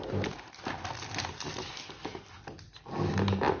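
A clear plastic packaging bag crinkling and rustling as it is handled and set down, in a quick irregular patter of small crackles.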